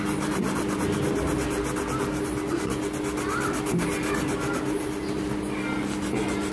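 Coloured pencil shading on drawing paper: faint scratchy rubbing strokes with a few light ticks, over a steady low hum.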